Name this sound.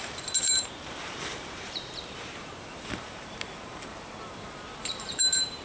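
tent peg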